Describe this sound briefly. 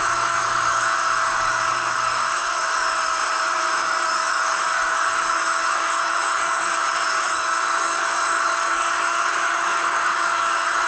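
Electric drill running at a steady, even speed, spinning a Flex-Hone abrasive against the face of a motorcycle brake rotor to scrub crud off it; a constant motor tone with a rasping hiss of abrasion.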